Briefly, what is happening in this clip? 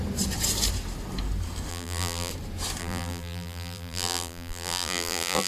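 Gloved hands working among hoses and parts in a car engine bay, making irregular rubbing and scraping sounds with scattered small clicks and knocks.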